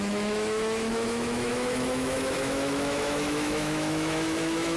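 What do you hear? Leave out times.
Nissan 350Z's 3.5-litre V6 at wide-open throttle on a chassis dyno, breathing through a Bassani True Dual stainless steel exhaust with X-pipe.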